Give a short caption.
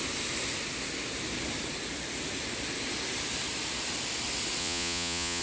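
Steady rushing noise of sea surf breaking against cliff rocks, mixed with wind, holding an even level with a low rumble underneath.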